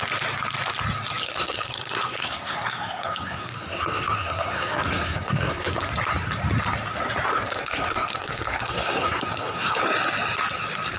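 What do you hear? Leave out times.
Footsteps over wet mud and storm debris, a run of small clicks and knocks.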